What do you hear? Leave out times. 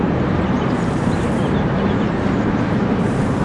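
Steady hum of distant road traffic.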